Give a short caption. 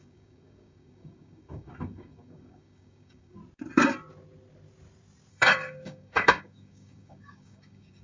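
A metal ladle knocking against the side of a metal cooking pot of okra stew, a handful of separate clinks with quiet between.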